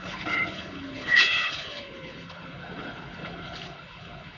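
Domestic cats meowing: several short calls, the loudest about one and a half seconds in.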